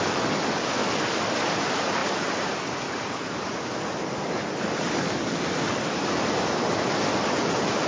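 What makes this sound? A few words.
ocean waves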